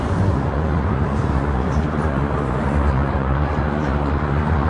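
Steady low hum of distant city traffic rising from the town below.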